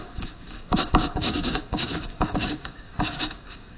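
Writing sound: a pen scratching across paper in quick, irregular strokes.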